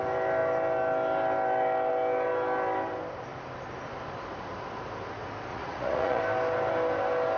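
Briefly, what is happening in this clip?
Nathan K5HL five-chime air horn on a CSX GE ES44AH locomotive sounding a series of long blasts with a brief one before the last, over the growing rumble of the approaching diesel locomotives. The final blast drops in pitch as the lead locomotive passes close by.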